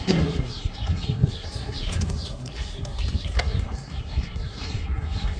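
Birds chirping over and over, with a few sharp knocks, one a little under one and a half seconds in and another about three and a half seconds in.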